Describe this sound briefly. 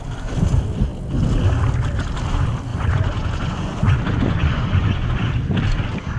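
Mountain bike descending a dirt trail at speed: wind buffeting the camera microphone in a heavy, steady rumble, with the tyres running over dirt and frequent knocks and rattles from the bike over bumps.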